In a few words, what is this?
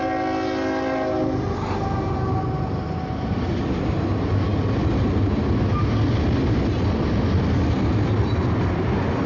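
freight train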